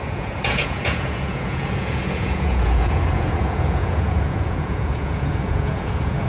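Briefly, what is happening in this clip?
City road traffic: a steady low rumble of vehicles.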